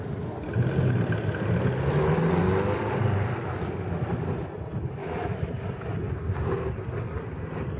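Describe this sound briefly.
Small vintage sports car's engine revving up and down as it pulls away and manoeuvres at low speed, with wind buffeting the microphone.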